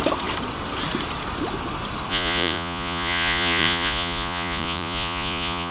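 Water splashing and trickling as a wicker basket is lifted out of shallow water, with water pouring from it most strongly about three and a half seconds in, and scattered small clicks and splashes.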